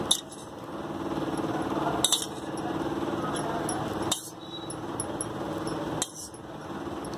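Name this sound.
spoon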